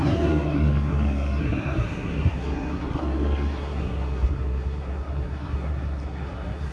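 A motor engine's steady low hum, loud at first and fading gradually over several seconds as it moves away.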